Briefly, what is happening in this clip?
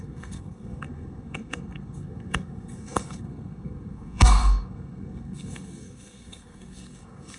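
Gloved hands handling an Umarex Legends P08 CO2 BB pistol: soft rubbing and small clicks.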